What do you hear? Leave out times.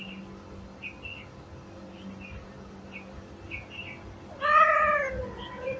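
Kitten mewing: a long run of short, high-pitched squeaky mews.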